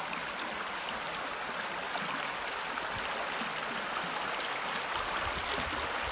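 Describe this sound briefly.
Shallow, fast river running over stones.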